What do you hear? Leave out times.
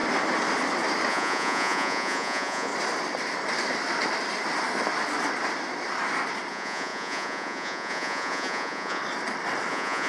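Freight train's boxcars rolling past at close range.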